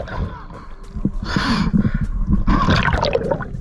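Water sloshing and bubbling against an underwater action camera, with a steady low rumble and two short rushing bursts of bubbles, about a second and a half and three seconds in.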